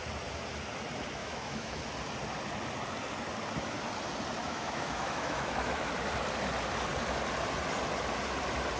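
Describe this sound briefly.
Mountain brook rushing and splashing over rocks and small cascades, a steady hiss of water that grows gradually louder.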